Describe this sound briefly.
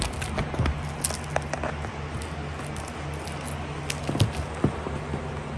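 A kitten pawing and clawing at a corrugated cardboard cat scratcher with a ball inside.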